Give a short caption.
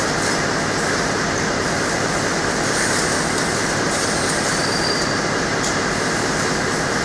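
Corrugated-box production line running: flexo folder gluer, roller conveyors and palletizer giving a steady, fast mechanical clatter, with an occasional louder knock.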